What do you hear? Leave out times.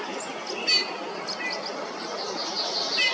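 Forest songbirds calling.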